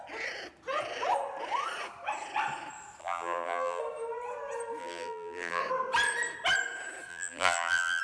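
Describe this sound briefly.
A litter of 15-day-old Kombai puppies whining and yelping as they are handled: a continuous run of short, high cries that slide up and down in pitch and overlap one another.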